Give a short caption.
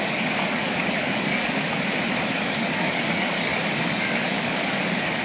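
Shallow river flowing over stones: a steady rushing of water.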